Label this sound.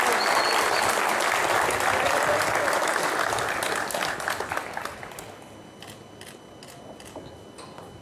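applause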